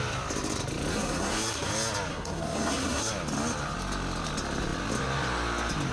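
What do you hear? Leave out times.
Yamaha dirt bike engine being ridden slowly through thick brush, its revs rising and falling over and over as the throttle is blipped on and off. Scattered clicks and knocks sound over the engine throughout.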